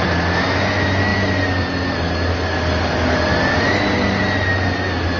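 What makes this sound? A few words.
vacuum cleaner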